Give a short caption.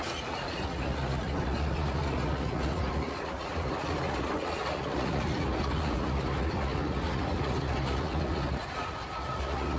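Hokuriku Juki Kogyo narrow-gauge diesel locomotive running.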